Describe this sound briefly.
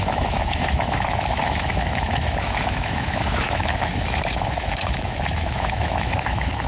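Water boiling in a metal mess tin over a campfire with eggs cooking in it: a dense, steady bubbling with many small crackles.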